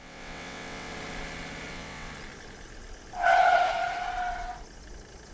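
A vehicle engine running at a steady pitch, stopping about two seconds in, then a single horn honk lasting about a second.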